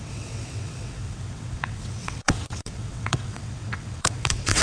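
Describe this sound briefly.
Handling noise.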